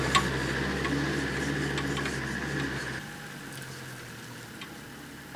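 Land Rover Defender Td5 diesel engine running at low speed close by, with light ticks over the steady engine sound. About three seconds in it drops to a fainter, more distant level, and near the end a loud, steady driving sound cuts in.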